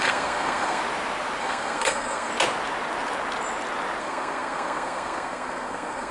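Two sharp metallic clanks about half a second apart, the second the louder, over a steady background hiss.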